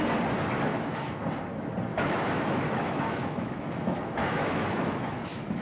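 Heavy power forging hammer's machinery running: a rough rushing mechanical noise that surges suddenly about every two seconds, four times, each surge fading before the next, with no hammer blows landing on the work.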